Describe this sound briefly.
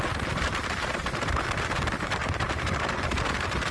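JR West 115-series electric train running at speed, heard through an open window: a steady rush of wind and rail noise over a low rumble from the wheels.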